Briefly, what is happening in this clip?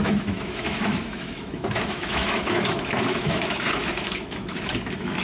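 Plastic bags and wrapping crinkling and rustling as groceries and an appliance are unpacked from a cardboard box, with scattered small knocks and clatter.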